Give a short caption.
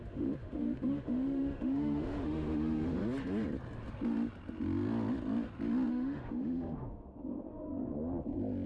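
Off-road motorcycle engine revving as it is ridden, its pitch rising and falling over and over, with the throttle cut back briefly several times.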